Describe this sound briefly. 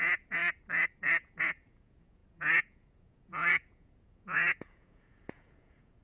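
Double-reed ebony duck call (Russian Custom Calls) blown in a quacking sequence.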